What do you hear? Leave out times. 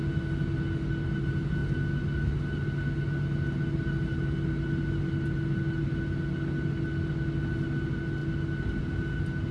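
Boeing 737-800's CFM56-7B jet engines heard from inside the cabin at low taxi power: a steady rumble with an even whine and hum of fixed pitch, neither rising nor falling.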